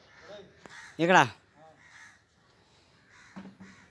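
Crows cawing faintly several times, with a man's short loud shout about a second in.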